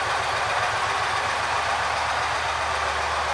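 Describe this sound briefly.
A few faint clicks.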